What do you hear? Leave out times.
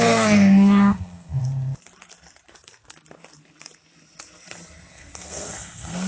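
Rally cars on a wet tarmac stage. First a saloon accelerates hard out of a hairpin.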